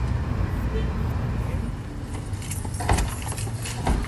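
A car's engine running as it comes up in an open lot, with a sharp knock about three seconds in as its doors are flung open.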